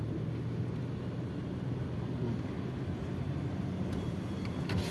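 A car's engine running with a steady low hum while floodwater rushes and sloshes against the car as it wades through deep standing water, heard from inside the cabin. A brief knock sounds near the end.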